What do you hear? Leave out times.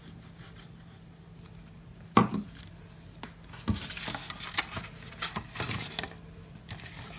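Blue cardstock being glued, folded and pressed flat by hand on a hard work surface.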